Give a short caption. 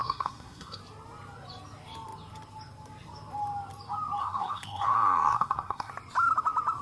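Several zebra doves cooing over one another in bursts of fast staccato notes, with short lulls between the bursts.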